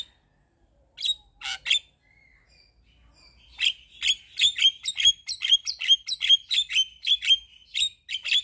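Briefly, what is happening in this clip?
Javan myna (jalak kebo) singing: a few sharp calls.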